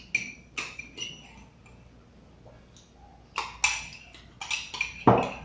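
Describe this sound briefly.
Metal spoon clinking and scraping against a ceramic mug while scooping ice cream.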